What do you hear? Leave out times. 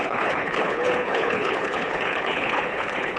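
Audience applauding, many hands clapping at once. A few faint voices can be heard under the clapping.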